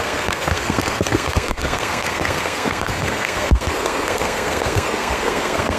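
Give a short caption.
Heavy rain falling on a shallow stream and wet pebbles: a steady hiss with many sharp, close drop hits scattered throughout.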